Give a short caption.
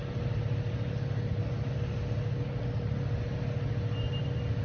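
Steady low mechanical hum with a constant pitched tone in it, as of machinery running in a shop.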